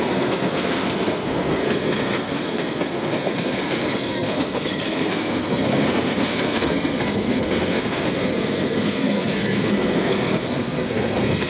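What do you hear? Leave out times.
Freight train cars (tank cars, boxcars and covered hoppers) rolling past close by: a steady, loud rumble of steel wheels on rail with clicking over the rail joints.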